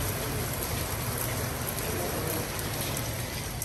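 Heavy rain pouring down onto a paved parking lot, a steady even hiss of rain on wet pavement.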